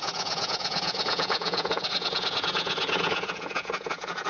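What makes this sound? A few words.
hatchet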